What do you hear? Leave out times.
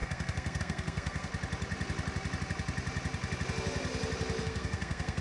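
Kymco Agility 50's 50cc four-stroke single-cylinder scooter engine running with a rapid, even pulse.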